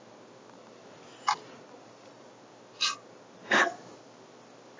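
Four faint, short clicks at uneven intervals, the third, about two-thirds through, the loudest, with near silence between them.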